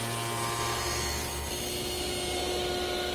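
Electric molding machine running steadily as walnut stock feeds under its knives, then, about a second in, a table saw running steadily.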